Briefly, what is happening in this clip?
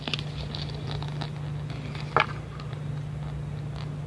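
Pages of a small paper user manual being handled and turned.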